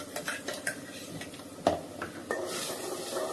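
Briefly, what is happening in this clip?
Wet ground masala paste dropped into hot oil in an aluminium handi.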